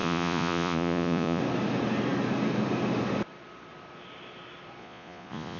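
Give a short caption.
Fire trucks' diesel engines idling, a steady heavy drone.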